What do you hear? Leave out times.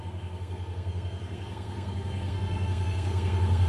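Diesel freight locomotive's multi-chime air horn blowing four blasts, long, long, short, long, the standard grade-crossing signal, over the steady low rumble of the train. The last long blast is the longest.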